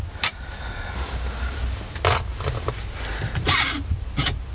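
Hands handling a loosened gear-lever selector housing: a handful of short scrapes and knocks of metal parts against one another and the cloth, over a low steady hum.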